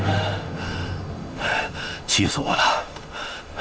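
An elderly man panting and gasping heavily in fury, about four hard breaths with a short voiced groan partway through.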